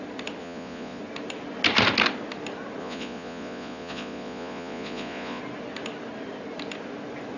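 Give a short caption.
Computer keyboard keystrokes and mouse clicks, scattered and irregular.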